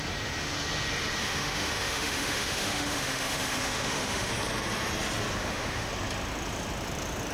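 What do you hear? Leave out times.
Steady road-traffic noise from passing cars and trucks, a continuous low rumble.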